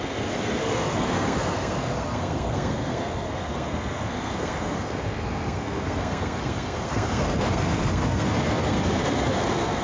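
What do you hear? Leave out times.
Sea surf washing onto the shore, with wind buffeting the microphone.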